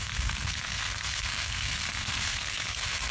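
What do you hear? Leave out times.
A burning sugarcane field crackling and popping in a dense, rapid patter as the flames run through the standing cane during a pre-harvest burn, with a low rumble underneath.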